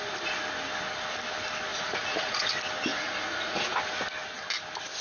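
Light clicks and taps of the compressor's sheet-metal screen protector plate being set in place and handled against its housing, several in quick succession midway through, over a faint steady hum.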